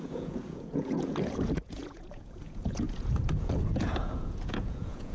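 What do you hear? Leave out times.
A cod thrashing and splashing at the water's surface beside a plastic kayak as it is grabbed by hand.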